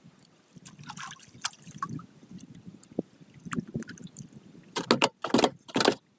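Water sloshing and splashing around a small boat with handling knocks, then four loud, short splashes in the second half.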